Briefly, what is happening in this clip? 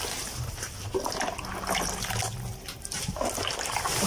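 Hands squishing and sloshing a wet mix of butter, sugar and hot water in a large plastic tub, with irregular wet squelches and splashes as the butter and sugar are broken up into the liquid for bread dough.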